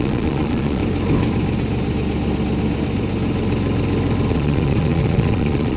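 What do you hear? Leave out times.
1981 Ford 555 backhoe engine running steadily while the boom and ditching bucket dig, its note shifting a little as the hydraulics take load.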